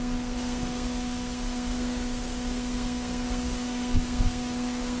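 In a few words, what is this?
electrical hum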